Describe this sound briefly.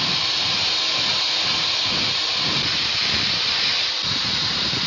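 Angle grinder running a felt buffing wheel against a steel pruner handle, with a steady high motor whine and a rougher rumble in the stretches where the wheel bears on the metal.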